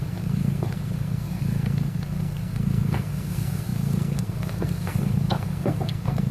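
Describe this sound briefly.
Mother cat purring steadily while nursing her newborn kittens.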